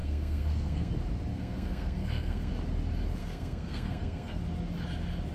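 Low steady machine rumble, with a faint hum running through it and a few light ticks over the top.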